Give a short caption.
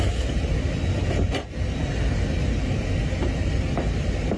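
Steady airliner cabin rumble, with a few clicks and knocks scattered through it.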